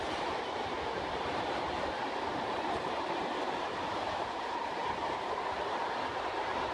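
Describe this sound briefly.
Freight train passing at speed, hauled by SNCF BB 7300 electric locomotives working in multiple.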